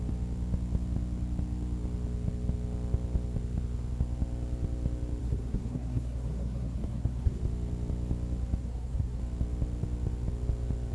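Steady electrical mains hum: a low buzzing drone with many overtones that does not change, with a faint high-pitched whine above it.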